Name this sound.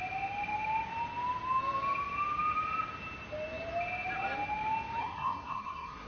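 evacuation alarm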